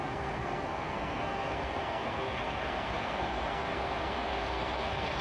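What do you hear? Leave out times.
Diesel locomotive approaching on the line, its engine rumble and wheel noise growing steadily louder as it nears.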